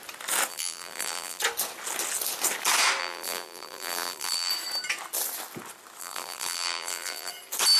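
Pistol-caliber carbine shots fired one at a time, about a second or more apart, each followed by steel targets ringing.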